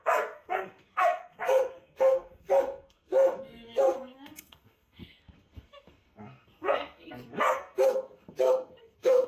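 An Old English sheepdog barking repeatedly, sharp single barks about two a second. The barks break off for a couple of seconds halfway, then start again in a second run.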